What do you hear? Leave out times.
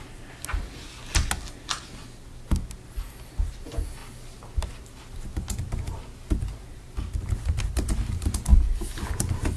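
Irregular clicks, taps and light knocks on a meeting table, like typing and papers being handled, over a steady low hum.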